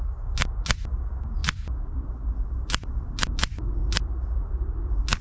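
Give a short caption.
Air rifle pellets striking a paper target on a wooden post, each a sharp crack. They come in clusters of three or four shots, about two dozen in all, over a steady low rumble.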